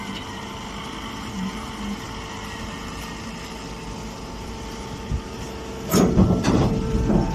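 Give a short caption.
Straw baling machine running with a steady mechanical hum.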